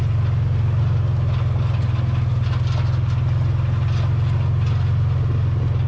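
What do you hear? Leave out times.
Engine of a Gator utility vehicle running steadily under load as it rides down a rough trail, a constant low drone with scattered knocks and rattles over it.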